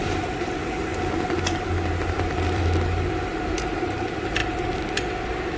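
Steady low hum of running equipment with a faint steady tone, and a few faint clicks of a tool on the screws holding the fiber laser's isolator as they are tightened.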